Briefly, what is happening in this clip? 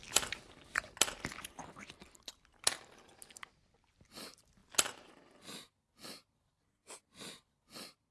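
Close-up nasal sniffling, over and over: dense, wet and crackly for most of the run.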